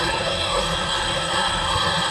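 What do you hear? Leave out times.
DJI Phantom 3 quadcopter's four electric motors and propellers running steadily, heard up close from the drone itself.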